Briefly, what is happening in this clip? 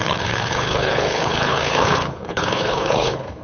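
Off-road 4x4 engine revved hard.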